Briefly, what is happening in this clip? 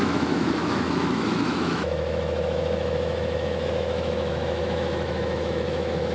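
John Deere 7720 tractor's six-cylinder diesel engine running steadily.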